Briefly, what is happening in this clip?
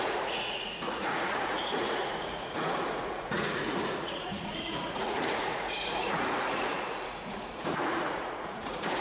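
Squash rally: the ball is struck by rackets and thuds off the court walls again and again, with shoes squeaking on the wooden floor.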